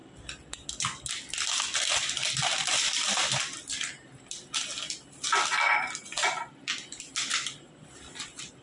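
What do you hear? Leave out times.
Plastic Mini Oreo snack packets crinkling and tearing as they are handled and opened, in irregular bursts with short pauses between.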